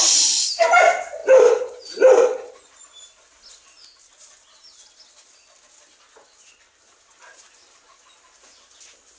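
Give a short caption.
Dog barking in quick volleys.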